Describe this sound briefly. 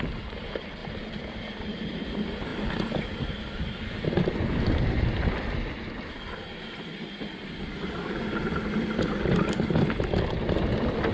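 Mountain bike ridden fast down a dirt trail: tyres rolling over the dirt with a continuous rushing noise, and the bike's frame, chain and suspension rattling, with sharp knocks over bumps. The noise swells and falls as the speed and the terrain change.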